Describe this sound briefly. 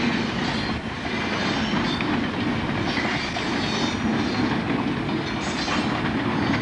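Freight cars rolling past at close range: steel wheels on rail, clacking over the rail joints, with some wheel squeal.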